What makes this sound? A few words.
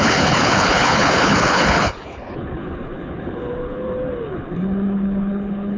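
weir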